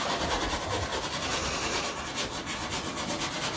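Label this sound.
paintbrush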